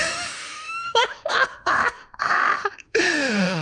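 A man's wordless vocal sounds: short throaty exclamations, ending in a long falling groan near the end.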